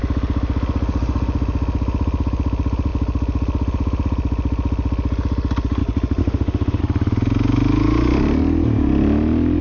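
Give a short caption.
Motorcycle engine running steadily while cruising.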